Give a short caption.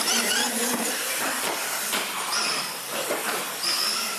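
Radio-controlled monster trucks racing side by side on a concrete floor.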